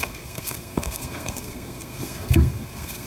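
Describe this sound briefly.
Football trading cards being handled and flipped through one at a time: soft slides of card against card and scattered light taps.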